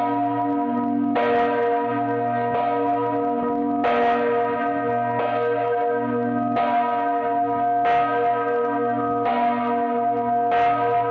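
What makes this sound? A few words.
church bell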